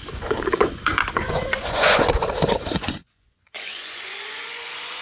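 Irregular knocks, clicks and a short scraping rasp of equipment being handled. About three seconds in, the sound cuts off abruptly and gives way to a faint steady hum with a low tone.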